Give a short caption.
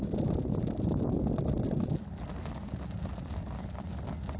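Wind buffeting the microphone of a camera riding on a moving bicycle, with a low road rumble.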